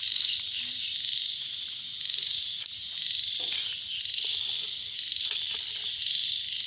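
Steady, high-pitched trilling chorus of night insects, with two sharp clicks, the louder one a little over halfway through.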